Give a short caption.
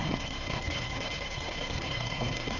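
Room tone with a steady low electrical hum and faint, steady high-pitched whines. A few soft ticks come through it.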